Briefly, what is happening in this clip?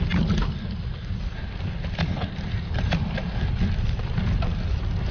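Wind buffeting the microphone over the noise of gravel-bike tyres on a rough, rocky trail, broken by frequent sharp knocks and rattles as the bike jolts over bumps.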